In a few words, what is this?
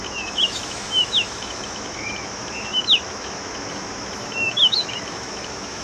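birds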